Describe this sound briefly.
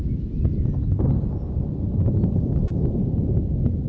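Loud, low, muffled rumbling noise of a covered or mouthed camera microphone.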